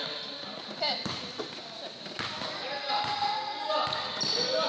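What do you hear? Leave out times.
Basketball bouncing on a hardwood gym floor during play.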